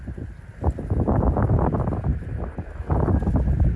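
Gusty wind of about 25 to 30 mph buffeting the microphone: a low rumble that swells and dips with the gusts.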